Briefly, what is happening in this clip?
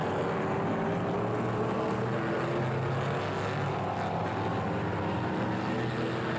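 Several classic 1960s GT race car engines running hard on the circuit, one after another overlapping, each climbing in pitch as it accelerates out of the corner.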